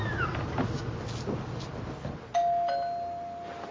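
A doorbell rings once about two and a half seconds in: a single loud chime tone that dies away slowly. Before it there is a brief high, falling cry.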